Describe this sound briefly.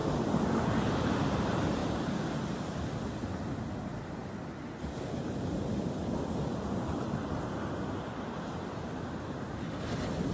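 Ocean surf breaking on a sandy beach.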